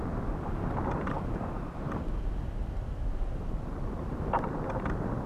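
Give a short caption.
Wind buffeting the microphone of a camera on a rising high-altitude balloon payload.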